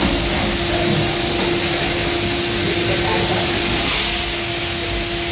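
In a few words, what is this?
machinery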